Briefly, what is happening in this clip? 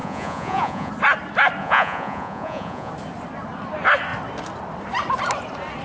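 A dog barking in quick runs of several sharp barks, again and again, over a steady murmur of background voices.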